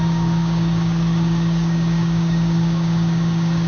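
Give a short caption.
CNC milling machine running steadily while machining aluminium: a constant spindle hum over an even hiss, with no change in speed.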